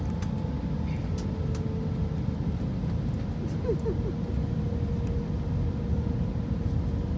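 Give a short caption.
Airbus A321-200 cabin noise on approach, heard from inside the cabin over the wing: a steady rumble of airflow and jet engines with a steady mid-pitched hum running through it.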